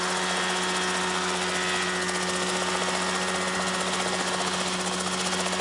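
Engine of a small Cicaré ultralight helicopter running steadily on a ground training rig: an even, unchanging drone with no change in pitch.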